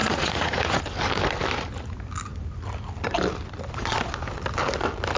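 Crunching bites and chewing of crisp snack food close to the microphone, a string of sharp crackles that eases off around the middle and picks up again near the end.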